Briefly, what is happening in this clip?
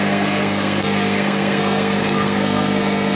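Steady hum of running aquarium equipment, with the fine fizz of air bubbles rising from airstones and a bubble curtain.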